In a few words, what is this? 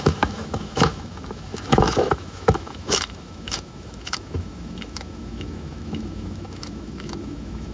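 lizard feeding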